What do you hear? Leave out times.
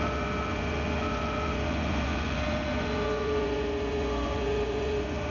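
2006 John Deere 320 skid steer loader's diesel engine running steadily while it pushes snow with a pusher blade, heard from the cab.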